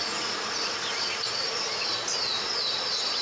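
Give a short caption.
Graphite pencil scratching on paper in runs of quick, short strokes, as when hatching shading and flicking in brow hairs. Under it, a steady high pulsing trill.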